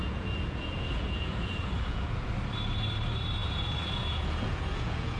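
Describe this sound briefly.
Street traffic noise: a steady low rumble of vehicle engines, with short high-pitched tones sounding on and off several times.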